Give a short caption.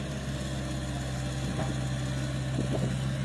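Diesel engine of a Hitachi hydraulic excavator running steadily.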